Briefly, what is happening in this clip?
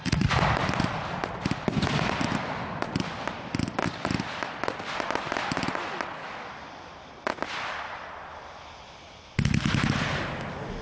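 Consumer aerial fireworks going off: a steady run of sharp pops and crackling bursts.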